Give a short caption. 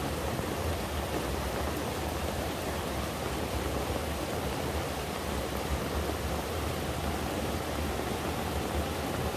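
Mountain stream pouring down a small two-tiered cascade over boulders: a steady, even rush of water.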